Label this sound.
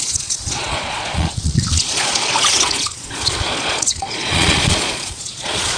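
dripping water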